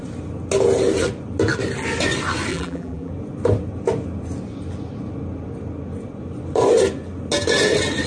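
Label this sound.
spoon stirring pot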